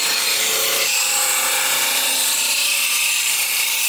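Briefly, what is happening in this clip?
Ryobi benchtop drum sander running, sanding a thin strip of wood fed through under its drum: a steady, high sanding hiss.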